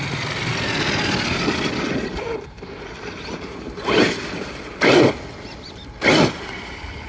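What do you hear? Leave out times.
Traxxas X-Maxx RC monster truck's brushless electric drive whining, rising and falling in pitch as it speeds up and slows.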